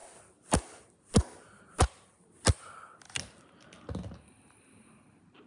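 A run of about seven sharp taps, evenly spaced a little over half a second apart, the last two weaker, followed by a short muffled bump about four seconds in.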